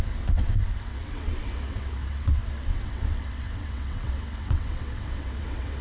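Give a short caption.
Computer mouse and keyboard clicks: scattered, irregular taps over a low steady hum.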